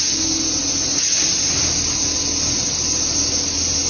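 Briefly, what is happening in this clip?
Pneumatic vacuum suction loader for plywood sheets at work.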